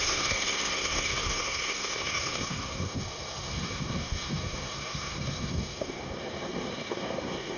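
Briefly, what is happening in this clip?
Delta bench grinder's wire wheel spinning as old steel jack parts are pressed against it to clean off rust: a steady motor whir with the bristles scrubbing the metal.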